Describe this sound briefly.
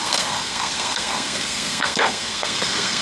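Unboxing and handling a SOTO ST-310 single gas burner: irregular sharp clicks, taps and rustles of the cardboard box and packaging being opened and the stove being handled on a wooden table.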